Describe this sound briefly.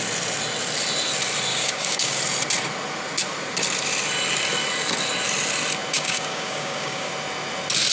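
Robotic cartridge shuttle of an HP StorageWorks 1/8 tape autoloader moving inside the unit, its small motors whirring with scattered mechanical clicks as it turns and travels along its track.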